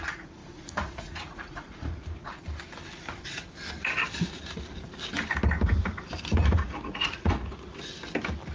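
Clicks and knocks of red bar clamps being loosened and a taped wooden board being handled against a kitchen cabinet, with a few heavier knocks past the middle.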